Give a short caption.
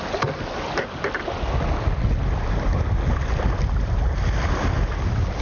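Wind buffeting the microphone over small waves lapping a lakeshore.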